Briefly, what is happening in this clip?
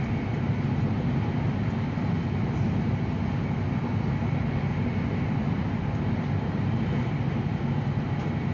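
Cabin noise of an E7 series Shinkansen running at high speed: a steady low rumble and rushing with a faint high whine, and a few brief knocks.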